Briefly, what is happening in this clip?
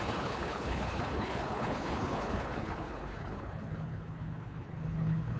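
Street traffic: a vehicle passing.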